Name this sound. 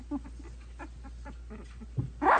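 puppy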